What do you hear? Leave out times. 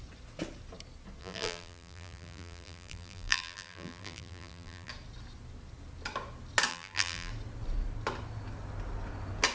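Irregular sharp metallic clicks, taps and scrapes of a pick working a steel snap ring out of its groove inside a Toyota A340 transmission case, some clicks much louder than others.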